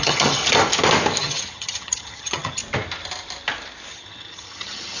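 Clicks and clatter of a metal baking tray being handled and put into a home oven, busiest in the first second, with a few separate knocks after and a last knock as the oven door is pushed shut.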